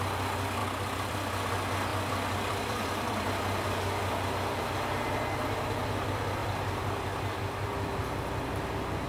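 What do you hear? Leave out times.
Diesel railcar engine idling steadily at the platform, a continuous low hum with a steady higher drone.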